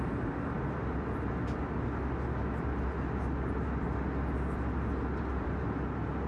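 Airbus A320-214 cabin noise during the descent: a steady roar of airflow and engines, heaviest in the low range. A higher hiss laid over it cuts off just before the end.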